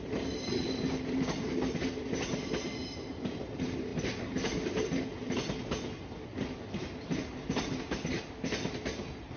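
Thameslink Class 700 electric multiple-unit train rolling slowly through the station, wheels clicking over rail joints and pointwork, with a steady low hum throughout. A faint high squeal comes in around the first second and again around the third.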